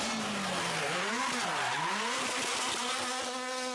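Rally car engine at high revs, its pitch dipping sharply and climbing back twice in the middle as the throttle is lifted and reapplied.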